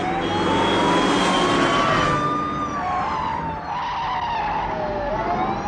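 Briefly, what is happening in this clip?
Police car siren wailing in a slow rise and fall, over the noise of cars racing through the streets.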